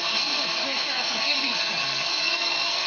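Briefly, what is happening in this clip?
Electric hand mixer running steadily with its beaters whipping egg whites in a glass bowl, taking them from liquid to stiff foam.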